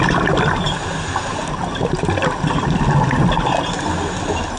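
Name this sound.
scuba regulator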